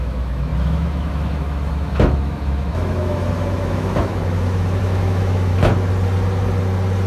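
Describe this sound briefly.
Komatsu D53P bulldozer's diesel engine running under load in mud.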